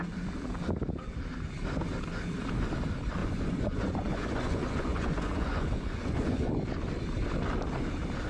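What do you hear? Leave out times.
Wind buffeting an action camera's microphone as a mountain bike rides down a dirt singletrack, with the steady rumble of the bike rolling over the trail.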